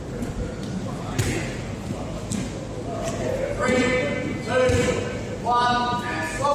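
A sharp thud of a body hitting the gym mats, followed by four short loud vocal calls from a person, each about half a second long, with a second thud near the end.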